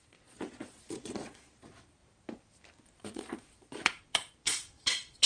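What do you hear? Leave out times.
Metal parts of a Harley WLA clutch rocker arm being handled, with a few soft knocks.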